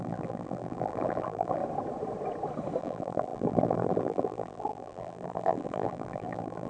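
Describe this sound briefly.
Muffled underwater sound heard through an action camera's waterproof housing.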